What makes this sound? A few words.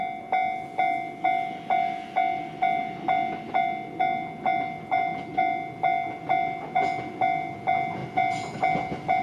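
crossing bell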